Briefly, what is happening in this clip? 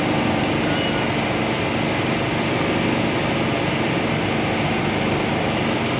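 Steady, even background hum and hiss with no clear events, like constant machinery or distant traffic noise.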